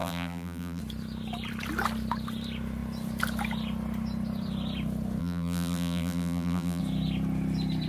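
Outdoor ambience of someone wading in shallow muddy water and pushing through shrubs, with scattered short sloshes and rustles, birds chirping, and a steady low hum underneath.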